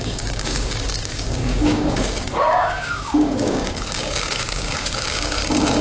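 A dog barking several times. The loudest is one longer call, rising and then falling in pitch, a little under two and a half seconds in.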